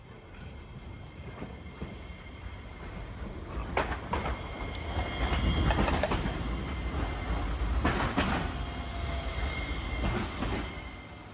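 A Hiroshima Electric Railway 5100-series Green Mover Max low-floor tram approaching and rolling past close by. It grows louder, with a low rumble and a few sharp clacks as its wheels cross the track, then drops away near the end.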